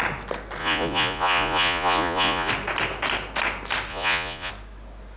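Audience clapping after a talk: sharp, evenly spaced claps about three a second, fading out about four and a half seconds in.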